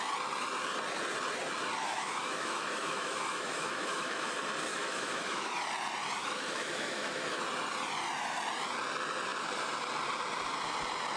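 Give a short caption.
Gas blowtorch flame burning with a loud, steady roaring hiss that starts suddenly.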